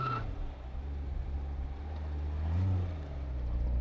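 A Chevrolet Corvette's V8 engine idling, revved briefly at the start and again about three seconds in, each time the pitch rising and falling back to idle.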